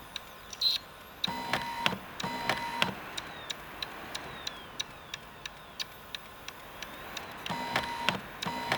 Poznan, Mateckiego street - unreadable cd part 2
cd drive tries to read a different cd. last attempt to get the data. time to give up for good. the glitchy sounds vary from cd to cd but I have no idea what drives the different behavior of the drive. The cd don't seem to be scratched or anything. One can basically get a whole range of sounds just by switching the cd. this particular one reminds me a bit of Oval's track called Textuell. (roland r-07)
Poznań, Poland, April 2019